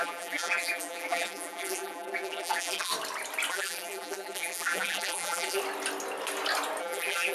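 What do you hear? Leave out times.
Bathwater splashing and lapping as a group of Khaki Campbell ducklings swim and paddle in a bathtub, with many small sharp splashes scattered over a steady watery background.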